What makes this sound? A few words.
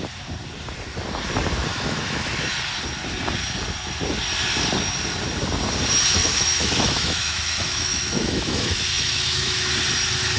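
freight train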